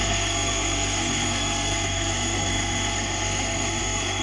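Portable air compressor built into a Cen-Tech 4-in-1 jump pack running steadily with a constant high whine, pumping air into a basketball through a needle valve.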